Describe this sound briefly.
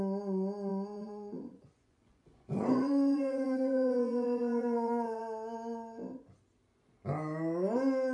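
A long-eared hound howling: three long, drawn-out howls with short breaths between.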